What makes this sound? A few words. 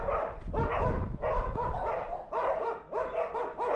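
dog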